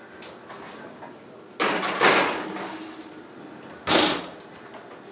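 Kitchen oven door opened with a clatter about two seconds in, then shut with a louder bang about two seconds later, as a cake pan goes into the oven.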